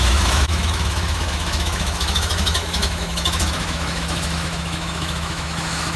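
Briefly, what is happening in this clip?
1929 Ford Model A's four-cylinder flathead engine running at idle with some louder swells.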